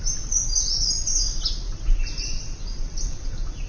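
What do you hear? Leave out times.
Birdsong.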